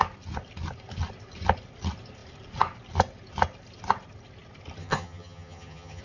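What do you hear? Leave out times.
Chef's knife cutting a red onion on a bamboo cutting board.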